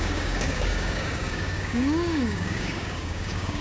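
Low rumble of vehicle engines from road traffic, strongest in the first second, with a short voiced sound rising and falling in pitch about two seconds in.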